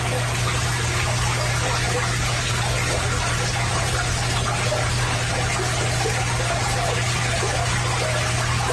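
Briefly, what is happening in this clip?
Aquarium filter running: a steady trickle of water with a constant low hum underneath.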